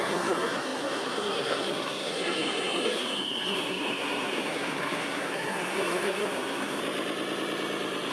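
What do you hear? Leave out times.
Radio-controlled scale wheel loader and articulated dump truck models running with a steady engine-like hum that rises and falls.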